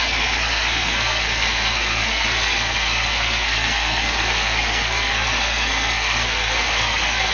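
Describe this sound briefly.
Band sawmill running steadily as its blade cuts lengthwise through a mahogany log: a constant hiss with a low hum beneath.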